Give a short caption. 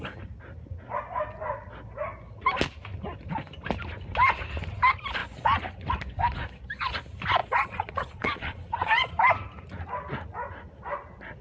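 A dog whining and yipping in many short, rapid high-pitched cries, with a few sharp clicks among them.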